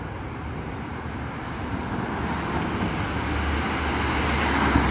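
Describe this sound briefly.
Street traffic: a vehicle passes close by.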